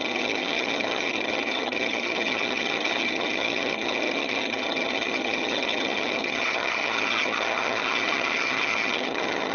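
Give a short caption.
Harsh noise: a loud, unbroken wall of distorted, churning noise with a shrill band riding high above a dense midrange roar, barely changing throughout.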